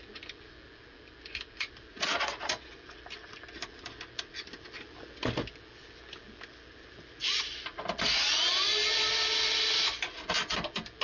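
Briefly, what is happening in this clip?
Clicks and clatter of metal parts being handled on an Xbox 360's metal chassis and shield.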